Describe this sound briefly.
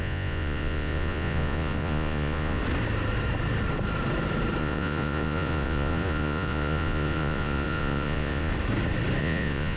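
Honda CRF300L Rally's single-cylinder engine running steadily while riding at an even pace, under a constant low rumble of wind and road noise.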